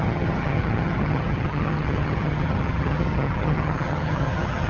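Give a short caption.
Steady low rumbling background noise with no clear events.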